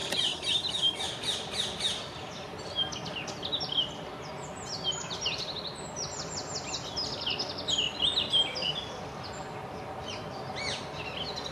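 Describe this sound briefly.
Small songbirds chirping and twittering in quick runs of high calls, coming in bouts with short gaps, over a steady low background hum.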